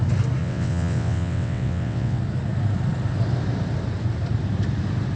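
Steady vehicle noise with a constant low rumble.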